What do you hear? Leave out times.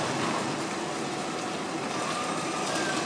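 Continuous crunching and cracking of concrete and falling rubble as a high-reach demolition excavator's jaws break down a concrete multistorey car park, with heavy machinery running underneath.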